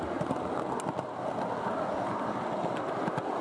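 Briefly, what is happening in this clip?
Heljan O gauge Class 37 model diesel locomotive running along the track: a steady rolling rumble of wheels on rail with scattered sharp clicks.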